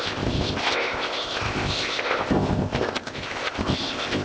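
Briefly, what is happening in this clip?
Wind rushing over an action camera's microphone and a Scott Voltage FR 730 downhill mountain bike's tyres rolling on a dirt and gravel trail at speed, with occasional sharp clicks and knocks from the bike.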